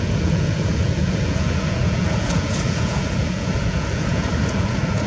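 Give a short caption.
Wind on the microphone: a steady low rumbling noise.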